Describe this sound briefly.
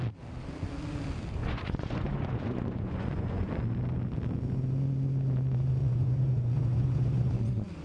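Multirotor hexacopter's motors and propellers humming, the pitch falling and rising several times as the throttle changes, with gusty wind rushing over the microphone.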